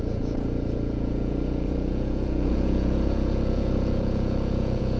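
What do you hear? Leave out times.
Single-cylinder dirt-bike engine running under way on a gravel road, recorded from the bike itself.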